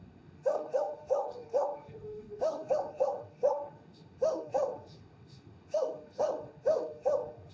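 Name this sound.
dog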